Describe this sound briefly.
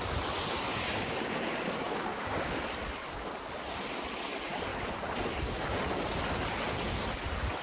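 Small waves washing onto a sandy Lake Michigan shore, rising and easing, with wind buffeting the microphone in a low rumble.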